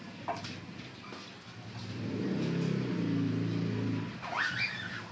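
A vehicle engine hum swells up in the middle and fades away over a couple of seconds. A short rising squeak comes near the end.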